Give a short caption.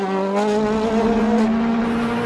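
Rally car engine revving hard on a stage.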